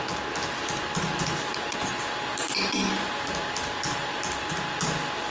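Keystrokes on a computer keyboard as a password is typed: a dozen or so faint, irregular clicks.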